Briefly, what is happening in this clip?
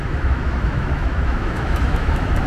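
Town street traffic noise.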